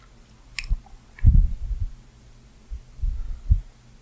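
A few low, muffled thumps, with a short sharp click about a second in, over a faint steady hum.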